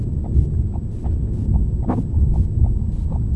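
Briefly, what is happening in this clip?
Steady low rumble of wind and a car around the microphone.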